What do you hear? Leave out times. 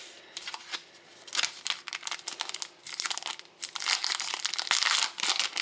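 Foil wrapper of a Panini Rookie Anthology hockey card pack crinkling as it is handled and opened.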